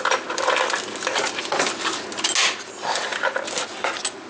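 Irregular clicks and light clinks of small parts being handled as retaining clips are fitted to the halves of a Mercedes W123 heater box. The sharpest click comes a little past halfway.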